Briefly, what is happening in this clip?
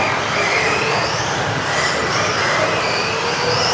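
Several electric off-road RC buggies racing around an indoor track: overlapping high-pitched motor whines rising and falling as they speed up and brake, over steady tyre noise.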